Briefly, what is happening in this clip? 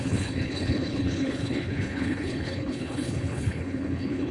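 Loaded covered hopper cars of a freight train rolling past: a steady rumble of wheels on rail.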